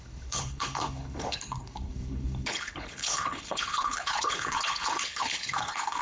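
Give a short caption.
Whisky poured from a bottle into a stemmed glass: a splashing, trickling flow that comes and goes, with a few sharp clinks of glass.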